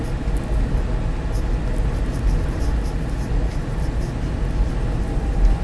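Steady low rumble inside a SEPTA Market-Frankford Line subway car as the train runs.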